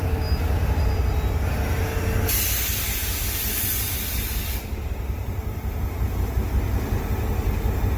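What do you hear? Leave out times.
EMD 8-645 two-stroke diesel engine of an EMD GL18B locomotive, heard from inside the cab, running under load as the locomotive moves.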